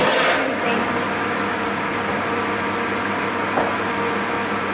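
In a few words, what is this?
kitchenware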